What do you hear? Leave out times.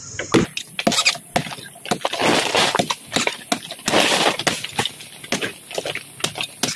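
Knife cutting into a sugar palm's male flower stalk to tap it for sap: a few separate cracks.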